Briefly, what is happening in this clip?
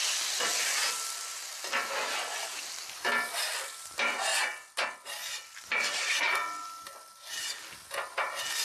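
Seltzer water hissing and sizzling on a hot steel griddle top.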